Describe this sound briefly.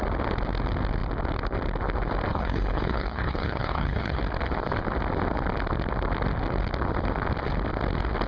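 Steady, loud rush of an RC plane in flight, heard from a video camera taped to the airframe: wind over the microphone mixed with the plane's motor, with no clear pitch and no break.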